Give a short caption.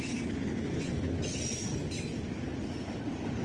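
A freight train of autorack cars rolling past, a steady rumble of wheels on rail with high wheel squeal coming and going over it.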